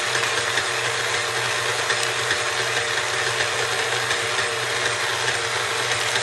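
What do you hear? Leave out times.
KitchenAid Ultra Power stand mixer running steadily, its wire whip beating heavy cream and powdered sugar into whipped cream.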